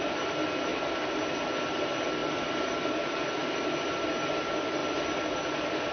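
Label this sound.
metal lathe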